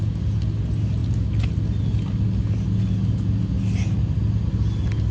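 A steady low mechanical hum, as of a running motor, with a few faint light clicks about one and a half and four seconds in.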